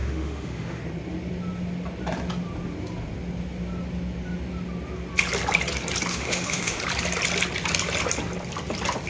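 Muddy water splashing and sloshing in a plastic tub as a toy vehicle is scrubbed by hand. The splashing starts suddenly about halfway through, after a quieter stretch with a few faint clicks.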